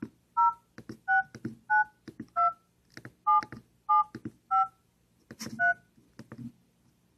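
A cell phone's keypad sounding touch-tone beeps as a phone number is dialed: about nine short two-note beeps at uneven spacing, each with a click from the key press, stopping about five and a half seconds in.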